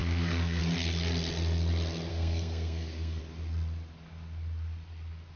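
Light propeller aircraft engine running at low power, a low droning hum with a pulsing beat that fades steadily away.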